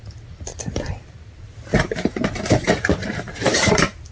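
Small plastic paint bottles and a cardboard paint box being handled on a couch cushion: a scatter of light knocks and rustles, with a short scraping rustle about three and a half seconds in.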